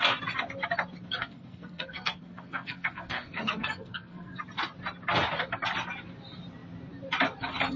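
Sumitomo hydraulic excavator at work: a steady engine hum under repeated metal clanks and rattles as the bucket teeth scrape through soil and brush, busiest at the start, about five seconds in and about seven seconds in.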